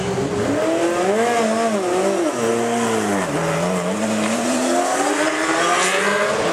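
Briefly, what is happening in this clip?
V8 Supercars race cars' V8 engines running hard through a corner, one car after another, so the sound never lets up. The engine pitch keeps falling steeply and climbing again as they lift and shift, with several engines overlapping at times.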